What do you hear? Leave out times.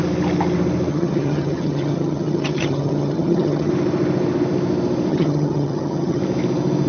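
A steady low mechanical hum of several held tones, unchanging throughout, with a few faint ticks now and then.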